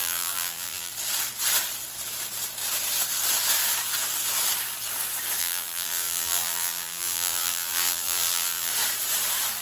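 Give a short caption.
Raw ground turkey being kneaded by hand with thin plastic disposable gloves: irregular wet squishing of the meat mixture mixed with the crinkle of the gloves.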